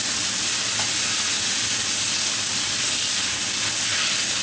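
Sliced red and green peppers and bamboo shoots sizzling steadily in a smoking-hot wok as they are stir-fried with chopsticks.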